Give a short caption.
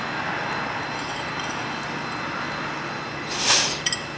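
Steady background hum, like a running appliance.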